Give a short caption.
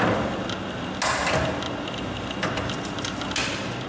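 A string of sharp knocks and clicks from hard objects, about eight at irregular spacing, some in quick pairs, each ringing briefly.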